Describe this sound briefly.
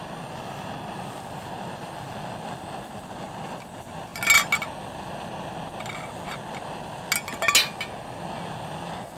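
LPG camping gas burner running, a steady rushing hiss.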